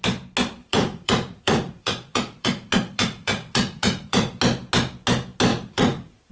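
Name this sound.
file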